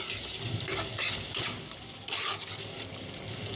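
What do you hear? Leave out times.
Onion, ginger and garlic frying in hot oil in a non-stick wok, sizzling steadily while a spatula stirs and knocks against the pan.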